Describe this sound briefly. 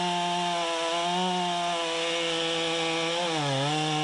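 Two-stroke chainsaw cutting at full throttle through a rack of stacked sawmill slabs. Its pitch sags several times as the bar binds in the crooked slabs.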